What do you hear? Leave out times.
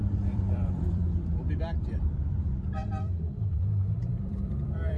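Ferrari 365 GTC/4's V12 engine pulling the car along, heard from inside the cabin.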